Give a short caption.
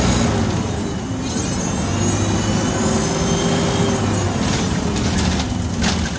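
Optare Solo SR single-deck bus accelerating hard, heard from inside the saloon.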